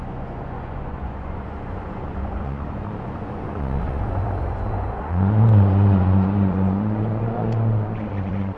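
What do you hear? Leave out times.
Car engines in slow street traffic: a steady low engine note.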